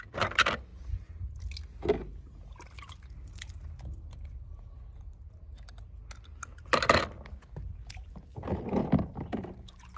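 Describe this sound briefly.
Water splashing and dripping as small toy cars are dipped into a plastic tub of water and lifted out, with scattered knocks and rattles of the toys being handled.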